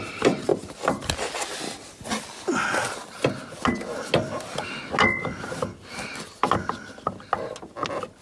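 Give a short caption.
Snowmobile starter motor being worked by hand into its mounting bore in the aluminium engine casing: irregular metal clicks, knocks and rubbing as it is lined up, with some low voice sounds from the mechanic.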